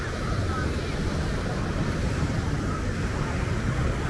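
Steady beachfront ambience: a low rumble of road traffic mixed with surf, with faint distant voices.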